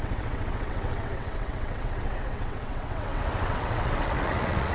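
Riding noise from a Dafra Next 250 motorcycle on the move in the rain: a steady low rumble of wind on the microphone over the engine and road noise, with a hiss that swells a little after about three seconds.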